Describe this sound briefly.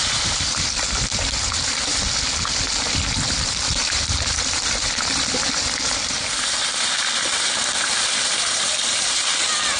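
Fish frying in hot oil in a pan: a steady sizzle with scattered small pops, swelling louder a couple of times.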